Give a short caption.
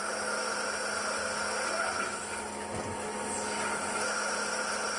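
CNC turning centre running as its tool cuts a spinning metal workpiece: a steady machine hum with a whine on top that drops out and comes back several times.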